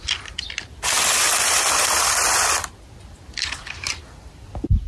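Lego Technic tracked RC bulldozer driving through snow: a steady whirring hiss from its motors and tracks that switches on abruptly and cuts off after about two seconds, with scattered crunchy clicks around it and a low thump near the end.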